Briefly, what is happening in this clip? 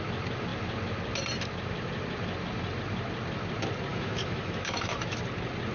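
A steady, low, engine-like drone from a running motor, with a few sharp metallic clinks.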